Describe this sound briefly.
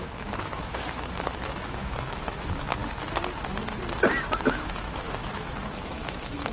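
Steady rain falling, with many light ticks of drops striking umbrellas.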